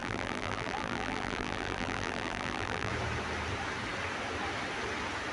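Steady rush of heavy rain and water heard from inside a moving bus as it drives through a flooded street, with the low hum of the bus's engine underneath.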